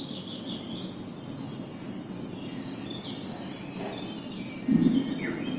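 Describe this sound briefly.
Birdsong from a nature video played through a flat-screen TV's built-in speakers: repeated high chirps and falling trills over a steady outdoor hiss.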